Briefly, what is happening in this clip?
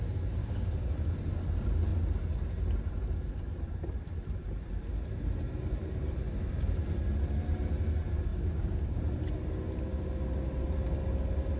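Motor vehicle on the move: a steady low rumble of engine and road noise, with an engine note that climbs slowly in pitch a couple of times.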